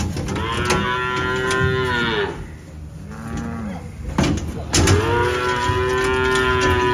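Calves bawling: two long, high calls that rise and then fall away, with a shorter, lower call between them. A sharp knock comes about five seconds in.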